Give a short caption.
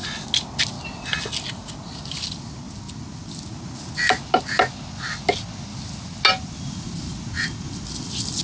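Wooden spoon stirring and scraping crab curry in a wide metal pan on a wood-fired clay stove, with scattered clicks and knocks.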